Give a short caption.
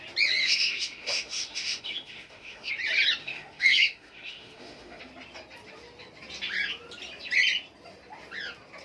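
Fischer's lovebirds chattering in shrill, high squawks and chirps that come in irregular bursts.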